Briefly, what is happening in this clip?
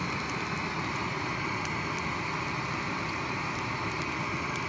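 Propane weed-burner torch burning steadily: a loud, continuous rush of flame as it scorches grass and weeds.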